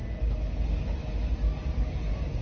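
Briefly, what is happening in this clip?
Water from a hose running into a steam locomotive's tender tank as it is topped off, a steady low rush and rumble.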